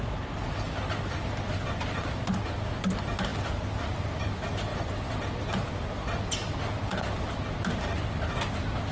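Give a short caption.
Gentle rain.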